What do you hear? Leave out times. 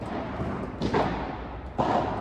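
Padel rally.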